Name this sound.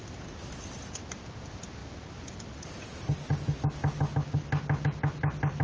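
knocking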